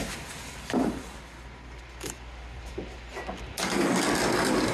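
Two sharp knocks, then about a second and a half of rolling, rattling rumble from a sliding glass patio door running along its track.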